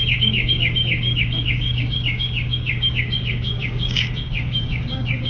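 A bird calling a fast, very regular series of short high chirps that slide downward, about three a second, over a steady low hum.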